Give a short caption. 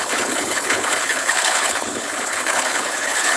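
Portable drum concrete mixer running: its small engine chugs steadily while the drum turns with a load of cement and gravel, making a continuous clattering churn.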